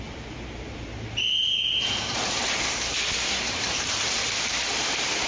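A short, steady high-pitched tone about one and a half seconds in, then dense, continuous airsoft gunfire that grows louder about a second later.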